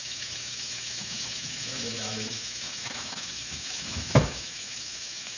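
Snapper fillets and Brussels sprouts frying in oil with a steady sizzle, while a utensil stirs the sprouts in their pan. One sharp knock about four seconds in.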